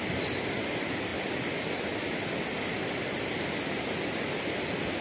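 Steady outdoor rushing noise, even throughout, with no distinct events.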